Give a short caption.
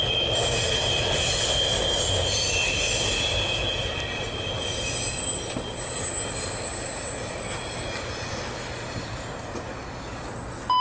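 Tail end of a freight train of refrigerated boxcars rolling away around a curve, its wheels squealing against the rails in thin, high, steady tones over a low rumble that fades as the train recedes.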